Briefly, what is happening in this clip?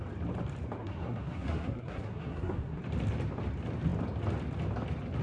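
Train running noise close by: a loud, dense rush of wheels on rail with rapid clattering.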